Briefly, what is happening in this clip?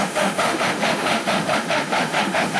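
Steam locomotive working hard as it pulls away.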